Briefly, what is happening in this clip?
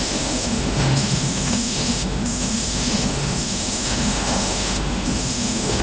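Twin-head rotary coax wire stripping machine running.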